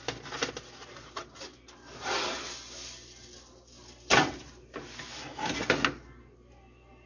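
A rack of baby back ribs being turned and rubbed with seasoning on a metal sheet pan. There are a few sharp knocks and clatters of the pan, and a short rubbing, scraping stretch about two seconds in.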